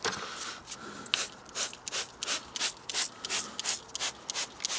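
Trigger spray bottle squirting wheel cleaner onto a car wheel in quick, short sprays, about four a second, soft and hissing.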